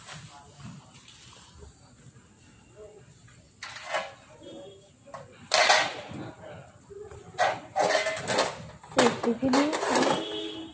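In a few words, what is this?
voices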